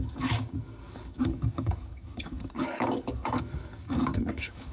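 Hand tools clicking and clanking against a chrome shut-off valve and its fitting as the valve is tightened onto the pipe with pliers and a wrench: a few sharp metallic clicks about a second or so apart, with glove and tool rustling between.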